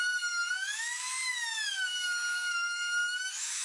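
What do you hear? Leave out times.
Compact router cutting a slot along the edge of a phenolic-resin-coated plywood tabletop: a steady high-pitched whine.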